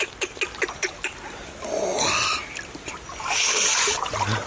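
A quick run of sharp clicks, about five a second, followed by two short bursts of rustling, scraping noise.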